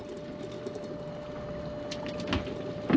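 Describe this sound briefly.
A crab pot being hauled aboard at the pot hauler, with a steady whine running underneath and several sharp knocks and clatters of the pot against the boat.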